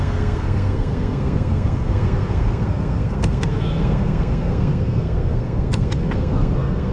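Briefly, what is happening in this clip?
Road traffic noise heard from a moving bicycle: a steady low rumble.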